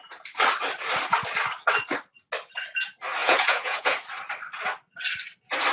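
Ice cubes clattering and clinking into a glass, in a run of irregular rattling bursts with a few ringing clinks.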